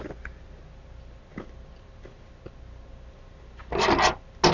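Rubbing and scraping noises from toy wrestling figures being handled in a toy ring. There is a longer scrape about four seconds in and a short one just after.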